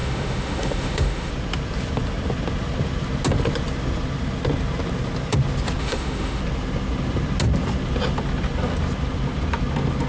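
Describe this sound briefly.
Lincoln MKZ plastic interior trim being pried loose with a plastic pry tool.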